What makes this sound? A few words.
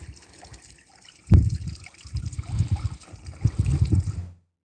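pond water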